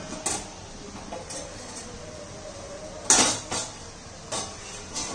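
Hot oil sizzling steadily in a kadai as chegodilu deep-fry, with about six sharp clinks and knocks of a metal ladle and spoon against the pan and a steel plate. The loudest knock comes a little before three and a half seconds in.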